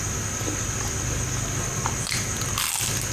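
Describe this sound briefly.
Close-miked eating sounds.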